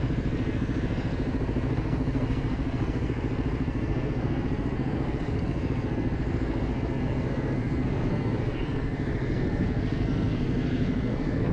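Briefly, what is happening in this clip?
ATV engine running under way on a dirt track, its pitch falling and rising with the throttle.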